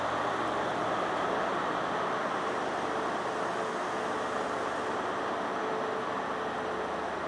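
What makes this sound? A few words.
diesel locomotive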